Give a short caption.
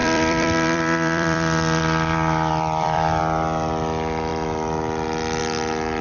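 OS FS-120 single-cylinder four-stroke glow engine of a quarter-scale model Cub, turning a 14x8 propeller.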